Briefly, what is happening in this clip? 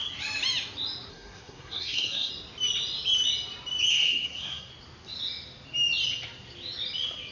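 Birds chirping and calling: many short, repeated high notes.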